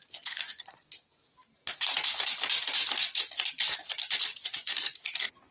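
Onion being sliced on a handheld plastic mandoline slicer: quick, crisp back-and-forth slicing strokes, several a second. A short run, a brief pause, then a longer run that stops a little before the end.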